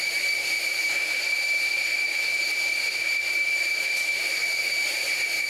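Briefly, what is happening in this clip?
Kennametal DFSP 2-inch indexable drill boring into a spinning 316 stainless steel bar on a Doosan Puma SMX 3100ST mill-turn lathe, under flood coolant.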